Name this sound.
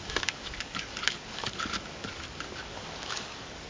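leaf litter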